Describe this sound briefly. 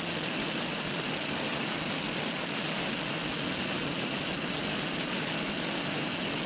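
Steady rush of wind over the microphone of a handlebar-mounted camera on a road bicycle riding at speed, unbroken throughout.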